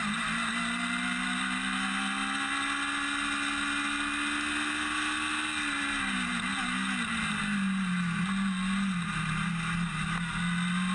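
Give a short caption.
Formula SAE race car engine running hard, heard from the car's roll bar. The engine note rises and falls with the throttle.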